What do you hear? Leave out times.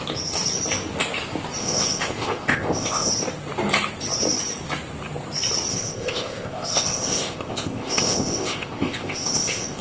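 Close-up eating sounds of hands mixing rice and curry, with chewing and lip smacks as scattered soft clicks.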